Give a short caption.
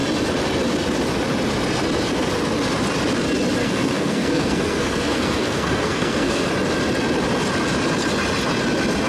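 Freight cars of a Norfolk Southern train rolling past at a grade crossing: a loud, steady rumble of steel wheels on rail that does not let up.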